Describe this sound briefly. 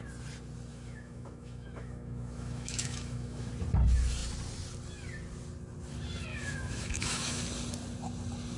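A hungry stray kitten meowing now and then. Between the calls there is handling noise.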